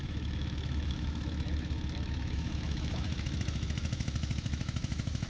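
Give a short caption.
A boat engine running steadily at idle.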